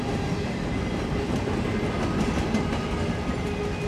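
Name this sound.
freight train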